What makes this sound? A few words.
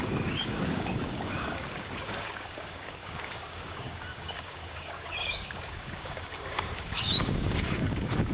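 wind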